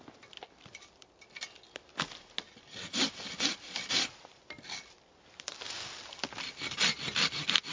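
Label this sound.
handsaw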